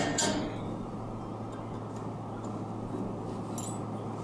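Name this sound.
wet grinder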